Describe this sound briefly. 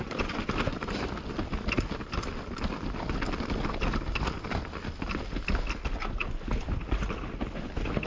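Mountain bike ridden fast down a steep trail of loose rock: the tyres crunch and clatter over stones and dirt, and the bike rattles with a dense run of knocks from the impacts.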